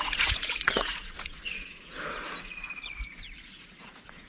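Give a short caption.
An African sharptooth catfish (barbel) being released into shallow river water at the bank, splashing and churning the water as it thrashes free and swims off.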